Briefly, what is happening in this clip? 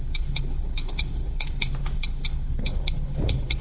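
Steady low rumble of a Norfolk Southern coal train's hopper cars rolling past, heard from inside a car.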